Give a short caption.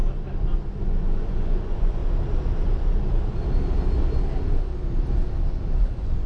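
Interior of a 2015 Gillig Advantage transit bus under way: a steady engine and drivetrain drone with road rumble, its pitch shifting as the bus speeds up and slows, and a faint high whine that comes and goes.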